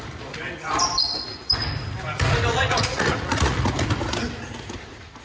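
Basketball bouncing and sneakers on a hardwood gym floor, echoing in a large gym. Short high sneaker squeaks come about one to one and a half seconds in, and the sharpest knock comes a little under two and a half seconds in.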